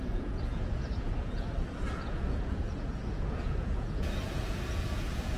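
Outdoor city-square ambience: a steady low rumble with faint scattered sounds above it, changing abruptly about four seconds in to a hissier background.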